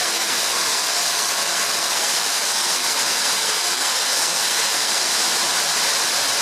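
Steady hiss of background noise that rises slightly in level about halfway through, with no distinct clicks or knocks heard over it.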